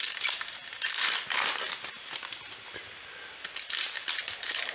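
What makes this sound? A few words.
card pack wrapper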